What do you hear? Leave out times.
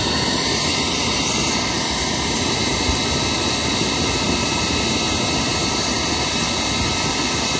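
Gutted hair dryer's fan, its 12 V DC motor run from an 18 V laptop power supply, running steadily and blowing air through a foil-wrapped duct into the base of a charcoal chimney starter to light the coals.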